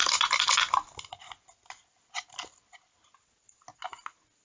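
Typing on a laptop keyboard: a fast run of key clicks for about the first second, then a few scattered single clicks.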